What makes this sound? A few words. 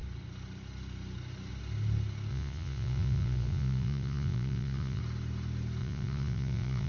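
car engine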